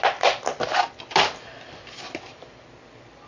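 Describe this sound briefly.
Plastic DVD cases being handled on a wooden floor: irregular clicks, snaps and knocks in clusters as cases are opened, closed, set down and slid about.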